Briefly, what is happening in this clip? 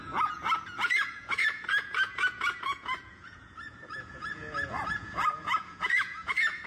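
Red-legged seriema singing.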